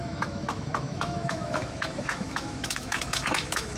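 A small audience clapping after a piano piece ends: at first a few steady claps, about four a second, then denser clapping as more hands join about three seconds in.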